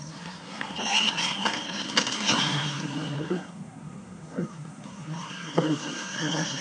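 Gmade GOM RC rock crawler's electric motor and gears whining, the pitch rising and falling with the throttle, with a few sharp knocks as it climbs over rocks. The whine drops away briefly about three and a half seconds in, then returns.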